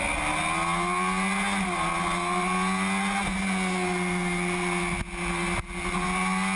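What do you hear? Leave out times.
Kawasaki Ninja 250R's parallel-twin engine running hard on track, heard from onboard over wind rush. Its pitch climbs through the gears and dips at each shift and braking zone.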